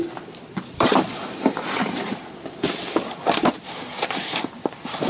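Rummaging through the contents of a hope chest: scattered knocks, clicks and rustles of items being handled. The loudest are a thump at the very start and a knock about a second in, with a small cluster of clicks near the end.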